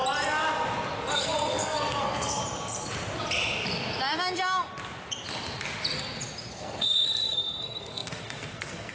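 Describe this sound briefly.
Indoor basketball game: a ball bouncing on the hardwood court amid players' shouts and chatter, echoing in a large sports hall.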